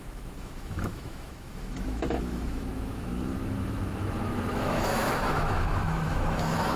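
Car engine and road noise swelling and passing, after a sharp knock about two seconds in.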